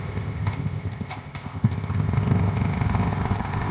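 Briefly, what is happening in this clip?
Honda Monkey minibike's single-cylinder four-stroke engine and exhaust, being blipped over and over so the revs rise and fall repeatedly.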